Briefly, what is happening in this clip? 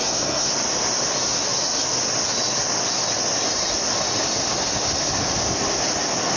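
Steady, high-pitched chorus of insects chirring.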